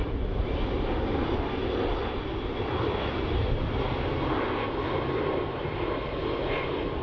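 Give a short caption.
Airbus A330-300 twin-jet on final approach with gear down, its two General Electric CF6 turbofans producing a steady loud engine rumble with a high whine that slowly drops in pitch as it passes.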